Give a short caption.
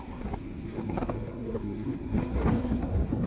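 Road traffic on a divided highway: engines and tyres of passing vehicles, including a jeepney and a bus.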